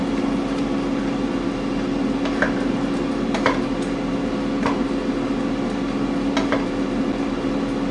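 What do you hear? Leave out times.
Air fryer running with a steady fan hum, with a few light clinks scattered through it.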